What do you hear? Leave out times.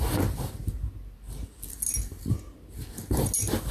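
Small dog rolling and wriggling on its back on a fabric couch blanket: irregular bursts of rustling and scuffing, with a few soft thumps.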